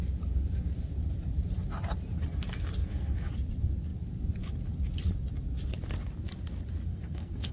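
Chewing of food close to the microphone, with scattered small clicks and crackles over a low steady rumble.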